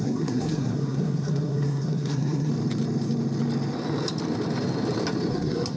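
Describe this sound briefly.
Miniature-railway locomotive in BR blue Class 20 outline, its motor running with a steady low drone, with sharp clicks from the wheels passing over rail joints and pointwork.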